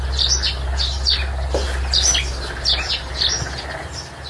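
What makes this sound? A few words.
bird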